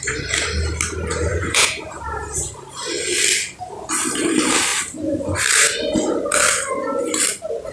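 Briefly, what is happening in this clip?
Cardboard jigsaw puzzle pieces being picked up, slid across a paper sheet and pressed together: irregular light clicks, taps and rustles.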